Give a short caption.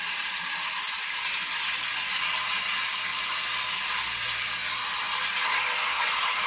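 Steam wand of an E61 espresso machine steaming milk in a stainless steel pitcher.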